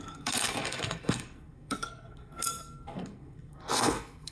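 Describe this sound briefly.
A person eating hot pot from a ceramic bowl with chopsticks: several short slurps, with a few light clinks of the chopsticks against the bowl.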